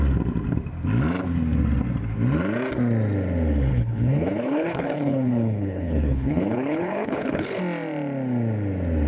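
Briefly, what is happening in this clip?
A BMW X6M's twin-turbo V8, running through an Eisenmann exhaust with Dinan mufflers. It is loud under hard acceleration.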